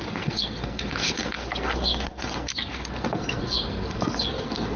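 Footsteps on brick paving, roughly two a second, with a sharp click about two seconds in and a steady low rumble underneath.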